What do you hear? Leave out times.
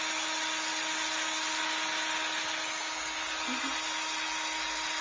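Cordless drill running freely with nothing in the chuck.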